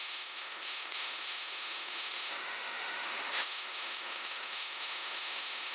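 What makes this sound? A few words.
welder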